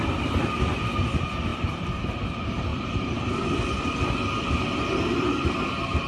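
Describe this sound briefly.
Taiwan Railways TEMU2000 Puyuma tilting electric train pulling out of the station and passing close by, the cars rolling by with a steady rumble and a continuous high-pitched whine.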